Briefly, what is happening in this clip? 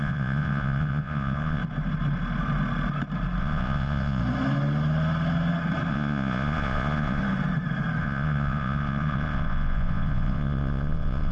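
Motorcycle engine heard from an onboard camera, its pitch rising and falling repeatedly as the rider opens and closes the throttle through the corners, over steady wind noise.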